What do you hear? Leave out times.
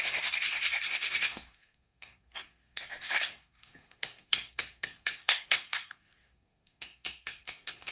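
Pieces of chert knocking and rubbing against each other in the hands: runs of quick, light stone-on-stone clicks.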